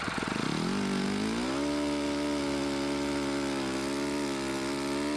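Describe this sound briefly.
OS FS-48 Surpass four-stroke glow engine with a 12x6 propeller running on a test stand, on crankshaft bearings that are clearly bad.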